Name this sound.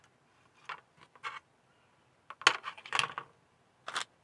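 plastic packaging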